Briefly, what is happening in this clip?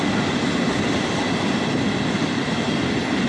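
Long freight train of empty double-deck car-carrier wagons rolling past at steady speed: a continuous rolling rumble of wheels on rail, with thin steady high-pitched tones riding over it.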